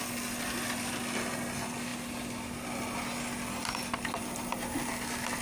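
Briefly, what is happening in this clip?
Tiny 3D-printed OO9 gauge model locomotive running round the track, its small electric motor and running gear giving a steady hum and whir.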